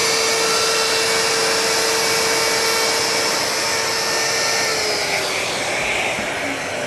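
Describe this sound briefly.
Compact plunge router running at full speed with a steady high whine as it cuts a groove in a wooden box side.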